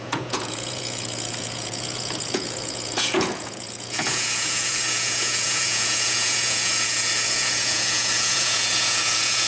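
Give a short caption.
Automatic tapping and drilling machine running.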